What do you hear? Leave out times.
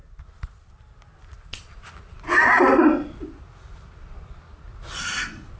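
A few short, isolated vocal sounds from a person over a steady low background rumble.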